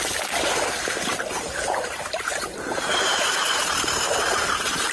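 Water splashing and sloshing around legs wading through a shallow stream, in uneven surges.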